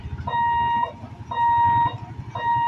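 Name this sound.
crossing alarm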